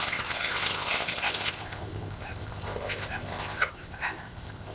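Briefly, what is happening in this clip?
Pork pieces frying in a hot pan, sizzling.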